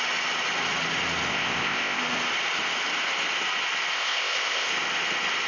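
Ford F-550 tow truck engine running steadily while the wrecker's hydraulics lower a car onto its wheels, with a faint steady tone for the first couple of seconds.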